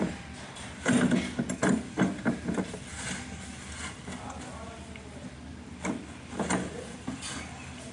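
Plastic tub knocking and scraping as an elephant calf rummages in it with its trunk. A cluster of sharp knocks starts about half a second in, the first one the loudest, and a few more come near the end.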